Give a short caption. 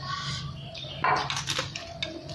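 Spoon and chopsticks clinking lightly against plates and bowls during a meal.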